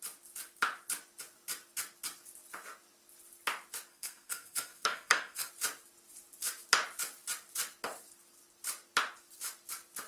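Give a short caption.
Chef's knife chopping fresh dill on a plastic cutting board.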